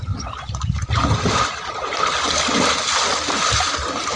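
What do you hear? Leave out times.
Water buffaloes wading through a shallow muddy pond.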